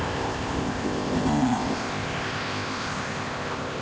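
Motor vehicle engine running with a steady hum and a held tone, then a change at about two seconds to a general city traffic rumble.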